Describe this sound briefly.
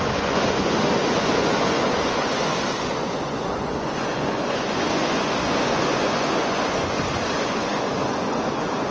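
Lake surf.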